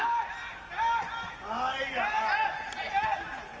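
Raised voices shouting short calls at a football match, several shouts one after another with brief gaps.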